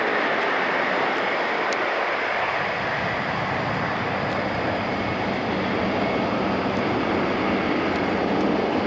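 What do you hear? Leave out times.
KC-767 tanker's twin turbofan engines at takeoff power during the takeoff roll and climb-out.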